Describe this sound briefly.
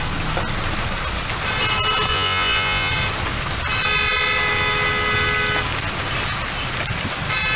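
Heavy rain pouring on a city street, a steady hiss.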